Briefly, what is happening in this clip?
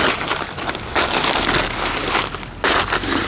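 Black plastic sheeting crinkling faintly as it is handled on the grass and stones are set down on it.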